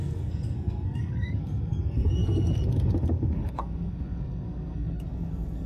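Low rumble inside an airliner cabin as the jet rolls out on the runway after landing, louder for a moment near the middle. About three and a half seconds in it gives way to the steady, slightly quieter road noise inside a moving car.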